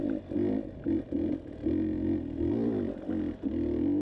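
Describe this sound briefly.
Enduro dirt bike engine revving hard and backing off over and over as it is ridden through a race test.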